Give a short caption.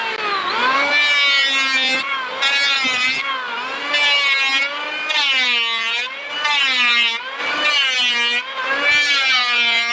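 Handheld electric planer running over teak boards. Its motor whine dips in pitch each time the blades bite into the wood on a pass.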